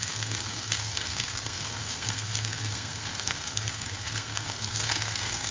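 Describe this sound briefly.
Chopped onion and cumin seeds sizzling and crackling in hot oil in a nonstick pan, being sautéed, with a spatula stirring them now and then. A low steady hum runs underneath.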